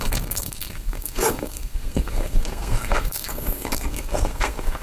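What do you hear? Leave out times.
Close-miked chewing and mouth smacking of a mouthful of Chapagetti black-bean noodles, a quick run of small wet clicks.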